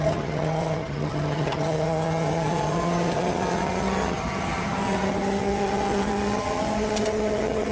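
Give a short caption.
Race-prepared Mazda MX-5's four-cylinder engine heard from inside the car, revving up through the gears with the pitch dropping back at each upshift.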